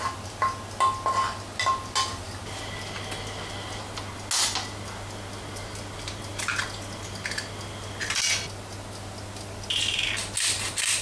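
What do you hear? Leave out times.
Kitchen cookware and utensils knocking and clinking: a wooden spatula against a nonstick frying pan and wooden bowls, and eggs against a stainless steel saucepan. There are scattered sharp knocks.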